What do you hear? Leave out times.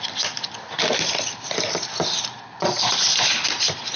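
A sheet of paper being folded by hand into an origami star: an uneven stream of rustling, sliding and crisp crackles as creases are pressed and flaps tucked in.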